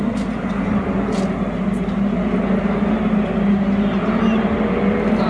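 Steady low drone of racing car engines running at an even pitch, with no revving or passing rises.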